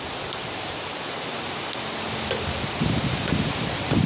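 Hand grease gun pumping grease into a zerk fitting on a tractor's front end loader: a few sharp, irregularly spaced clicks over quiet outdoor background, with low rustling handling noise in the last second.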